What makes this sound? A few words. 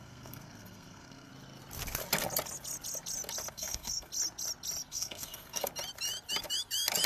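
goldfinch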